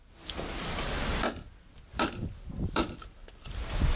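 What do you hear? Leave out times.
Heavy hand-forged Big Bear knife chopping into a piece of hard, seasoned maple firewood on a chopping block.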